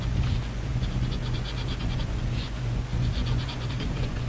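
Paper blending stump scratching over drawing paper in quick, short strokes, several a second, with brief pauses, blending colored pencil on the leaves.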